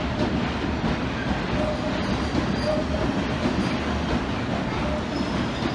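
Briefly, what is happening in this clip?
London Underground S Stock train running into the platform and braking to a stop: a steady rumble of wheels on track.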